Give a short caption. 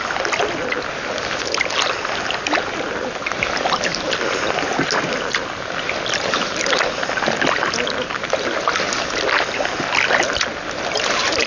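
Kayak paddle strokes in calm river water: the blades dip and splash, and drips fall from them at irregular intervals.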